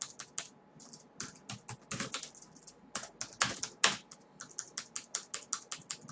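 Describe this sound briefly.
Typing on a computer keyboard: irregular runs of quick keystrokes broken by short pauses.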